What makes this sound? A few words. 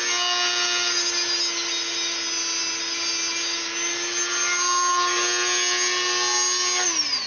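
rotary tool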